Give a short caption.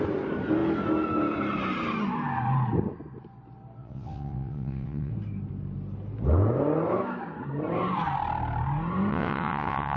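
Dodge Challenger Hellcat's supercharged V8 revving up and down over and over while its rear tyres squeal through long slides with traction control switched off.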